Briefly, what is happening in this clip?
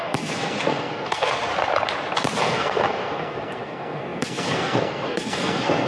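Fireworks display.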